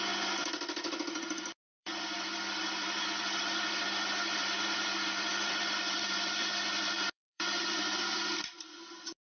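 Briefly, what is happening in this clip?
Cast-iron brake blocks being machined in short edited clips.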